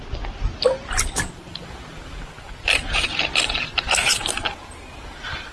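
Close handling noises of a light fishing line being worked with gloved hands while baiting up: a few short clicks and rustles about a second in, then a denser cluster of them from about three to nearly five seconds in.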